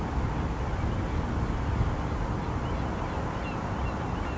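Outdoor waterside ambience: a steady low rumbling noise, mostly wind buffeting the microphone, with a few faint short bird chirps about three to four seconds in.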